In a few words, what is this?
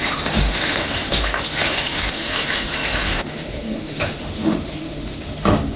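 frying butter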